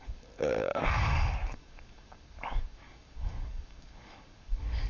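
A man sighs into a close microphone, a long breathy exhale about half a second in, followed by a few quieter breaths.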